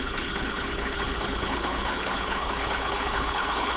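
Boat's inboard engine idling steadily, heard through the open engine hatch: an even, unbroken hum.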